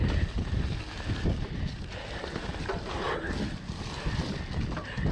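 Enduro dirt bike engine running with an uneven low rumble, mixed with wind buffeting the microphone.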